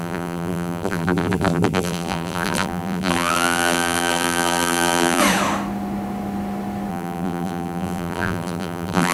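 Electric paper shredder running twice, each time for about two seconds: the motor spins up, runs, and winds down. Light clicks and paper rustling come before the first run.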